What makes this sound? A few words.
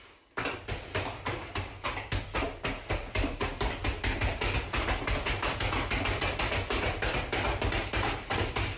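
punching bag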